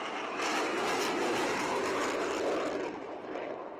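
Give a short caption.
Panavia Tornado's twin RB199 turbofan engines in afterburner.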